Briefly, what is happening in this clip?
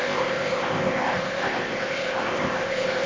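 Hoover Whirlwind bagless cylinder vacuum cleaner running, with a steady motor whine over the rush of air.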